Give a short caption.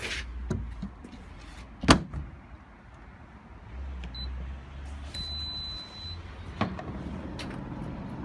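Candy GCC 590NB condenser tumble dryer.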